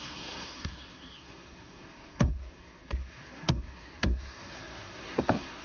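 A wooden block hammering the spine of a knife to drive it through a mullet's body against a wooden cutting board: about five heavy, dull knocks spread over three seconds, starting about two seconds in.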